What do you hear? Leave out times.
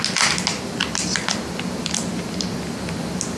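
Hands handling a plastic-barrelled pen and its clear plastic packaging on a tabletop: scattered light clicks, taps and crinkles.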